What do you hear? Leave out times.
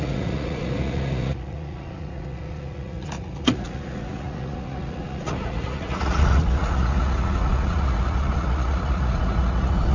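2005 International 4300 truck's diesel engine being started.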